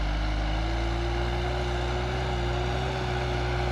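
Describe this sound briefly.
New Holland TT4.75 tractor's diesel engine working under load while pulling a plough through the soil.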